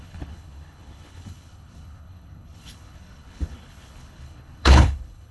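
A faint click about three and a half seconds in, then a single loud knock near the end from the RV's wooden storage cabinets being handled, over a low steady hum.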